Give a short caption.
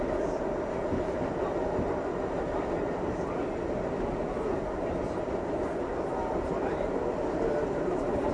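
R68A subway train running through the tunnel, heard from inside the car as a steady rumble of wheels and motors on the rails.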